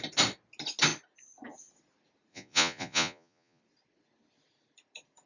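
Powder measure being cycled by hand to throw a rifle powder charge into a scale pan: a quick run of sharp clacks from the handle and metal drum, with a light rustle of powder between them, then a few lighter clicks near the end.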